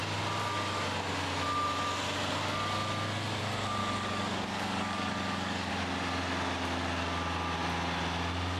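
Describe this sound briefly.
Heavy diesel engine running under load, its pitch shifting up and down.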